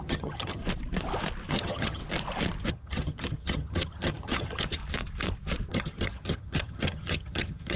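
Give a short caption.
Knife working on a freshly caught fish to clean it for cooking.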